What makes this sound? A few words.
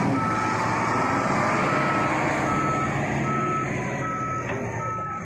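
reversing alarm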